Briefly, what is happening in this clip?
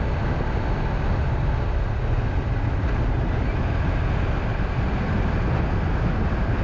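Steady rumbling noise of a moving vehicle, even and unbroken throughout.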